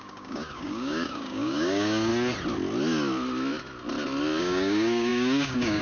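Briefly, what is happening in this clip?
2003 Kawasaki KX125's 125cc single-cylinder two-stroke engine being ridden: it revs up again and again, climbing in pitch through the gears and dropping back as the throttle is closed.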